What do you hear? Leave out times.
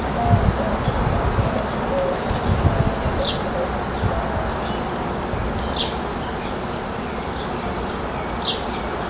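Outdoor backyard ambience.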